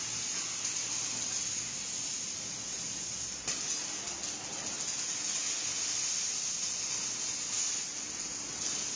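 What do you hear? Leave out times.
Robotic arc welding: the welding robot's torch lays a weld on a steel frame, a steady hiss.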